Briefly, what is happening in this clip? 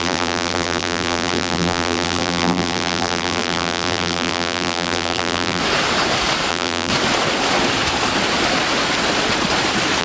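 Water spilling over a small weir into a concrete channel and churning in the pool below: a steady, loud rush. The stream is running high with meltwater.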